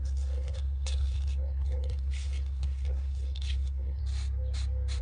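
Fine sandpaper rubbing the copper commutator of a small pump-motor armature in short, scratchy strokes, cleaning dirt from between the commutator segments. A loud, steady low hum runs underneath.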